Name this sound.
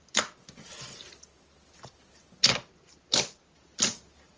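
slime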